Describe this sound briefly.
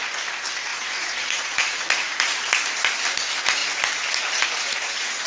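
Audience applauding.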